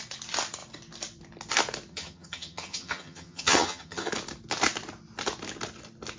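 Foil wrapper of a 2020 Bowman Draft trading-card pack crinkling in irregular crackles as it is handled and torn open by hand.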